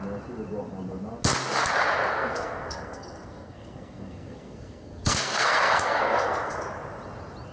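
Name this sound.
rifle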